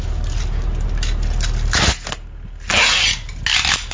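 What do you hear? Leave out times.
Packing tape being pulled off the roll through a hand-held tape dispenser in repeated short, loud ripping pulls, with crackling as the tape is wrapped around and pressed onto a woven bamboo basket.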